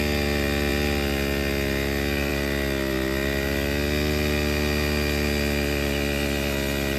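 Two small single-cylinder motorcycle engines, one a modified Hero Splendor, held at high revs under load as the bikes pull against each other on a rope, rear wheels spinning in the dirt. A steady, loud engine drone whose pitch sags and recovers a few times.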